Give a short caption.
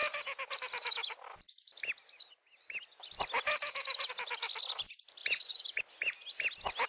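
Lesser and wandering whistling ducks calling, played as a lure call.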